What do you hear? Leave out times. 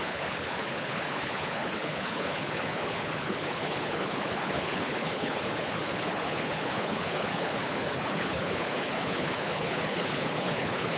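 Steady rush of flowing water, slowly growing louder.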